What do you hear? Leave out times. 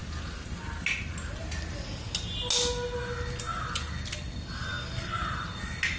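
Kitchen knife tapping eggshells to crack eggs open.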